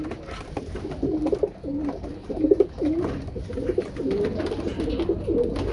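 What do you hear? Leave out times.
Several racing pigeons cooing at once, their low, overlapping coos running continuously.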